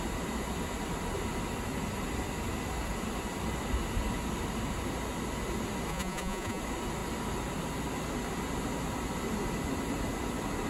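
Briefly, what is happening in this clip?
Light rail train running through a subway tunnel, heard from inside the car: a steady rumble of wheels on track with a faint steady whine.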